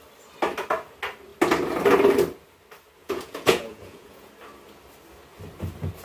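Knocks and clatter of cabinet parts being handled and fitted together during assembly, with a longer scraping, sliding sound about one and a half seconds in and a couple of dull thumps near the end.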